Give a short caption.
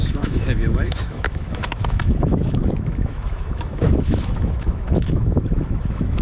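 Wind blowing hard across the microphone, a continuous low buffeting with many short gusts. Under it is choppy sea water around a small inflatable boat.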